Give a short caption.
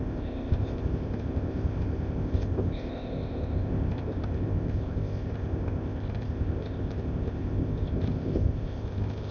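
Land Rover's engine running steadily at low speed as it crawls along a rough, muddy off-road track, with a few knocks and rattles from the bumpy ground.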